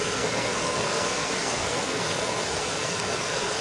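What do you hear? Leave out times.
Gulfstream C-37B's twin Rolls-Royce BR710 turbofans at taxi power: a steady jet hiss with a faint whine.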